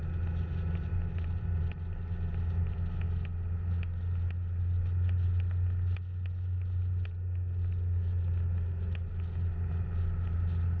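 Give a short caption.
Steady low drone of a vehicle driving at speed, with road and wind noise and light scattered ticks.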